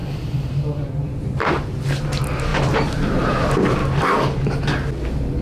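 Joints in the neck and upper back popping during a chiropractic adjustment: a sharp first crack just under one and a half seconds in, then several more in a quick series over the next few seconds, over a steady low hum.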